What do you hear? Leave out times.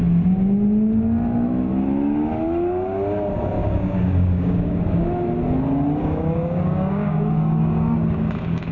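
A line of sports cars, among them a Lamborghini, a Ferrari, a Maserati and Audi R8s, driving past one after another, their engines revving and accelerating.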